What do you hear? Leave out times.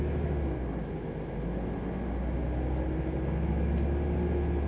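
City bus engine and drivetrain heard from inside the bus as it pulls away from a stop and picks up speed.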